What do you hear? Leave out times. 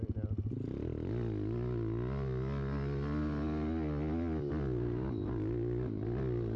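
Pit bike's small single-cylinder four-stroke engine revving up and down as it is ridden up a dirt trail, its pitch rising and falling with the throttle.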